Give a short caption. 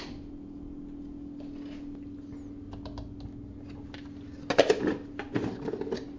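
Plastic supplement tubs being handled on a kitchen counter: lids twisted off and set down.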